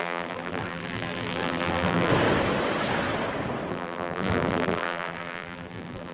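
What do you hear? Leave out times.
Black Sea surf breaking on a pebble beach.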